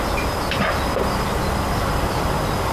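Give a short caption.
Steady outdoor hiss with a faint high whine.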